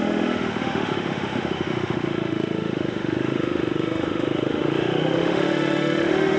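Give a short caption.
Polaris Predator 500 ATV's single-cylinder four-stroke engine running under way.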